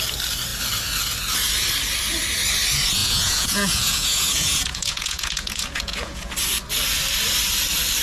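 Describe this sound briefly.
Aerosol can of antifouling paint spraying with a steady hiss onto a saildrive leg and propeller.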